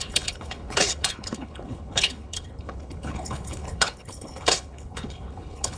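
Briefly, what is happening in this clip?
Heavy metal bracelets and rings jangling and clinking against a stainless steel plate as hands tear at mutton and scoop rice, in quick irregular clicks.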